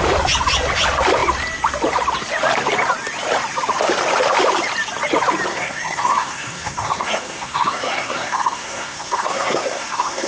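Dholes (Asian wild dogs) calling: many short, overlapping chattering calls and whistles, some of them rapid trills.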